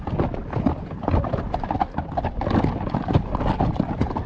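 Horse's hooves clopping on a steep downhill trail, an uneven run of careful steps.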